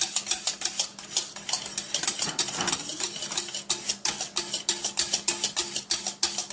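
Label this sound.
whisk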